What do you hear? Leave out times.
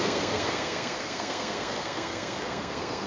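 Small waves breaking and washing up the sand at the water's edge, coming in several surges of rushing water.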